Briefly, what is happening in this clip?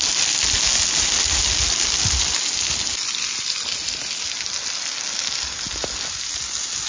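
Waterfall spilling onto rocks, a steady hiss of splashing water.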